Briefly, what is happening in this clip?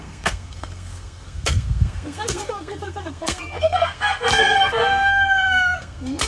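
A hoe chopping into soft soil, a sharp knock with each of several strokes spread through the clip.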